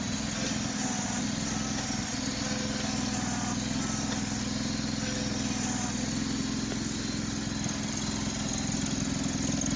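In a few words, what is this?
tractor engine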